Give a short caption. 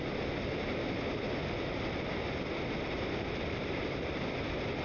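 Helicopter in flight heard from on board: a steady, even rushing noise of engine, rotor and wind against the microphone, with faint thin high tones over it.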